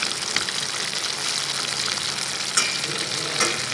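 Pork liver and sliced onion sizzling in lard in a stainless steel pot as they are stir-fried with wooden chopsticks, with a few light clicks of the chopsticks against the pot.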